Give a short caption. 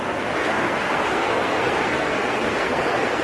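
Fast, shallow mountain river running over boulders: a steady rush of whitewater.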